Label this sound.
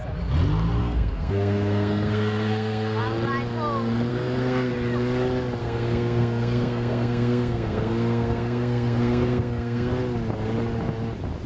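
boat engine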